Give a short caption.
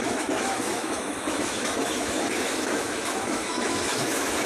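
Toshiba electric commuter train heard from inside the car as it runs along the track: a steady rumble with frequent irregular clicks and clacks from the wheels on the rails.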